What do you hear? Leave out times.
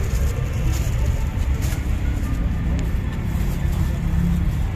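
Outdoor background: a steady low rumble with faint voices of people in the distance and a couple of soft clicks.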